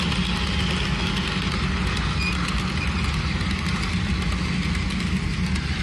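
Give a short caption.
Toy electric train running on a plastic track.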